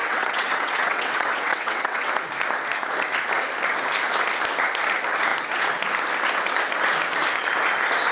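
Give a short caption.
Audience applauding.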